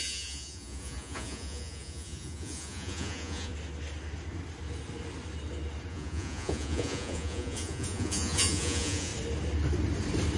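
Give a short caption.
Freight train of grain hopper wagons rolling past, steel wheels rumbling on the rails.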